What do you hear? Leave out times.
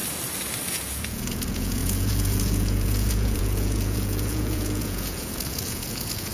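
Meat sizzling in a cast-iron skillet over a small wood fire: a steady frying hiss with scattered crackles and pops from the burning sticks.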